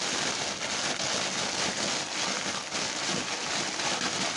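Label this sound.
aquarium filter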